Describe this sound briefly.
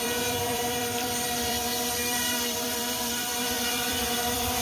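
JJRC M02 RC jet's twin electric motors and propellers whining steadily as it hangs nose-up in a hover, the pitch wavering slightly with the throttle.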